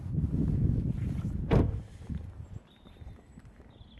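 Rumbling handling noise on the microphone as the camera is carried out of the car, with one sharp knock about two seconds in, then quieter.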